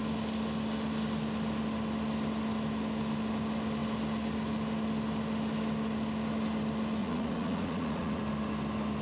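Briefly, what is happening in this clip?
John Deere excavator's diesel engine running steadily with a constant hum.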